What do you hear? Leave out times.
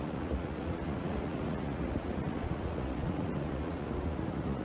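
Sea surf breaking and washing onto a beach, a steady rushing noise with no clear rise and fall of single waves.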